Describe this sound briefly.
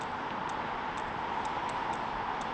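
Steady rush of highway traffic: tyre and engine noise from many cars blending together, with no single vehicle standing out.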